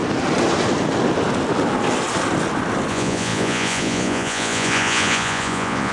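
Strong wind buffeting the microphone: a steady rushing noise, with a harsher hiss that comes in about three and a half seconds in and drops away shortly before the end.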